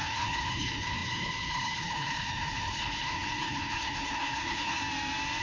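FPV quadcopter's electric motors and propellers whining steadily at near-constant throttle, heard from the camera on board, the pitch wavering slightly.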